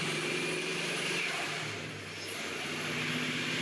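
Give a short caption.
Built BMW S62 V8 with a Vortech V7 centrifugal supercharger running in gear on a chassis dyno. It holds steady moderate revs.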